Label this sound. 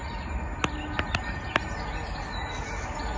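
bird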